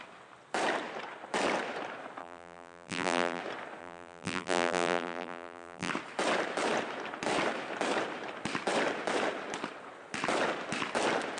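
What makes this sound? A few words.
fireworks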